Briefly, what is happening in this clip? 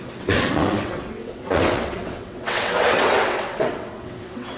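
Rummaging through a drawer of tools.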